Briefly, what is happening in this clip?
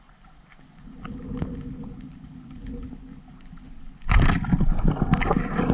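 Muffled underwater noise heard through a camera housing as a spearfisher swims with fins.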